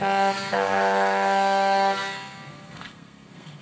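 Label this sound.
truck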